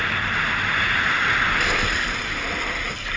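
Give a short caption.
Wind rushing over the microphone with a downhill longboard's wheels rolling on asphalt at speed, as a steady rushing noise.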